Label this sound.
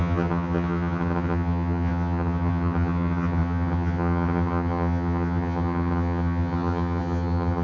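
traffic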